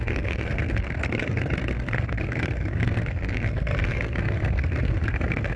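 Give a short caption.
Steady wind noise over a GoPro Hero 3+ camera's microphone on a bicycle descending at speed, a loud unbroken low rumble mixed with the hiss of tyres on asphalt.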